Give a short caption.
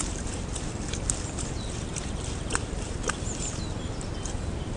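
Wild boar wallowing in a muddy puddle: wet mud and water sloshing and squelching, with many short irregular clicks and crackles over a steady low rumble.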